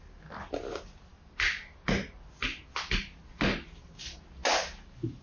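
Percussive massage strokes: a masseuse's hands striking a person's back in a series of about six sharp slaps, roughly half a second apart, with a short pause before the last.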